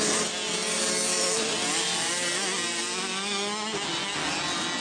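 Several small two-stroke mini motocross bikes racing, their engines revving up and down over one another with a high buzzing pitch.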